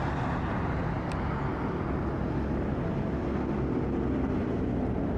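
Jet airliner's engines on landing approach: a steady rumbling noise with no rise or fall. A short high chirp sounds about a second in.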